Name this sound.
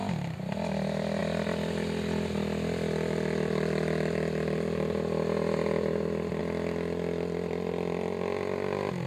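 ATV engine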